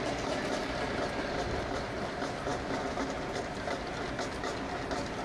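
Stadium crowd noise with a marching band's drum taps clicking at a steady pace, about two a second.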